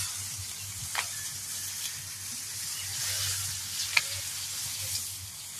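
Rustling of tall fodder-grass leaves being brushed and parted by hand, a soft steady hiss with two brief clicks about one second and four seconds in.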